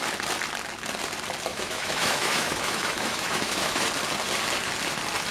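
Plastic bag of dark chocolate chips crinkling and crackling steadily as it is handled, a dense run of fine crackles.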